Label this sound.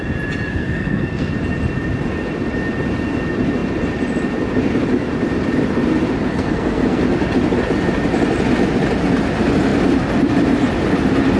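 diesel locomotive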